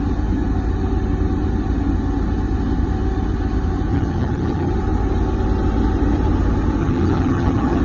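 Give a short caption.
Engine running steadily, a continuous mechanical drone.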